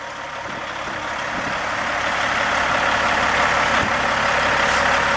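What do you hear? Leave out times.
Caterpillar 3406 14.6-litre inline-six diesel in a 1996 Peterbilt 379 semi tractor idling steadily, with a steady whine over the engine's run.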